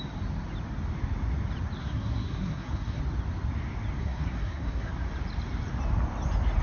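Outdoor ambience: an irregular low rumble of wind buffeting the microphone, with a few faint, short, high bird chirps.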